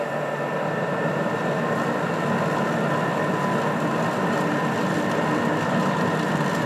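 Thermomix food processor running steadily at speed 5, its blade mixing flour, cocoa, margarine and egg into a dough.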